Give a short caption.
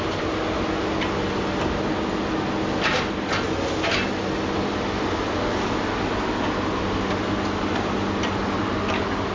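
Scrap material handler's engine and hydraulics running steadily, a constant hum with a few steady tones, while its orange-peel grapple works a pile of scrap metal and appliances, giving occasional sharp metallic clanks.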